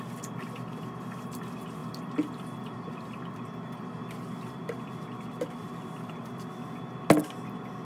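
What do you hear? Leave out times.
Wet ceramic glaze slurry dripping and trickling through a sieve into a plastic bucket over a steady low hum.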